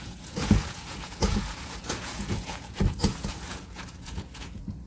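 Plastic-gloved hands mixing seasoned dried radish strips (muchim) in a stainless steel bowl: the disposable gloves crinkle and the wet strips rustle in irregular strokes, which thin out near the end.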